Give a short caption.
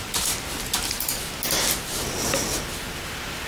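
Irregular sharp clicks of a computer mouse working a drawing program, some coming in quick pairs and clusters.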